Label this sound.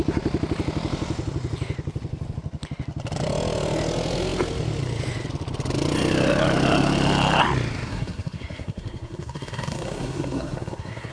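motorcycle engine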